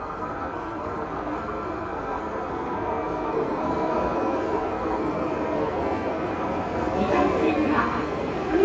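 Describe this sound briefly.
Toei Shinjuku Line subway train approaching and pulling into an underground platform. Its running noise.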